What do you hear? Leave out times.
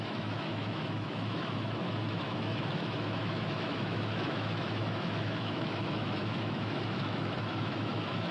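Northrop P-61 Black Widow's twin radial engines running steadily as the aircraft taxis, an even, unchanging engine noise.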